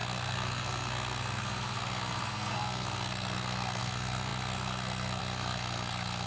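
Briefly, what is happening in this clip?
Tractor diesel engines running steadily as a New Holland tractor and a Hindustan tractor pull a trailer heavily loaded with sugarcane across a soft field.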